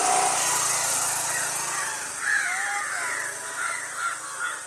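A motor scooter's engine running as it pulls away down the road, fading slowly, with crows cawing repeatedly in the second half.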